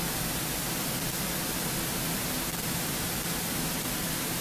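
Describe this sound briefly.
Steady hiss and low hum of room tone picked up by a recording microphone.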